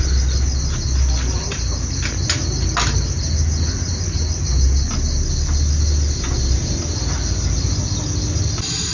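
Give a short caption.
Crickets chirping steadily in a continuous high chirr, with a few light clicks.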